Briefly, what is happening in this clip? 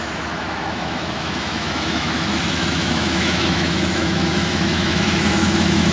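A diesel-hauled freight train approaching and passing.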